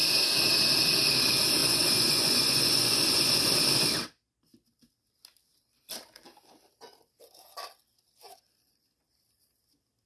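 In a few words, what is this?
coffee grinder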